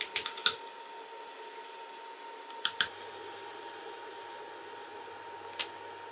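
Spoons clicking against a cooking pot and paste tub as soybean paste is added to the pot and stirred in: a quick run of sharp clicks at the start, two more about three seconds in and one near the end, over a faint steady hum. A low hum comes in about three seconds in.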